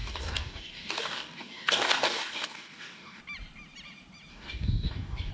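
A hooked traíra (trahira) thrashing and splashing at the water's surface beside the kayak, in several bursts, the loudest about one and a half seconds in and lasting about a second. Faint bird chirps sound in the background.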